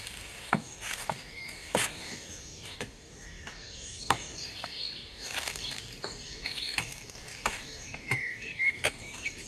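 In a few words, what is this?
axe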